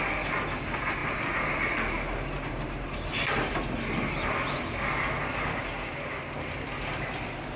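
Steady low engine rumble under outdoor noise, with one sharp click a little under three and a half seconds in.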